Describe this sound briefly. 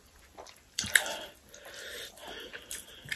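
Close-miked mukbang eating sounds: two people chewing and biting food eaten by hand.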